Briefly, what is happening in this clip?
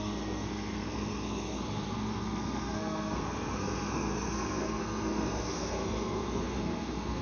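Heavy diesel engines of a log truck and a log loader running steadily, with a faint wavering whine over the engine sound.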